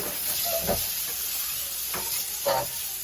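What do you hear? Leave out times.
Tap water running into a stainless steel sink while a glass fridge shelf is scrubbed and rinsed, with irregular knocks and clunks of the shelf against the sink.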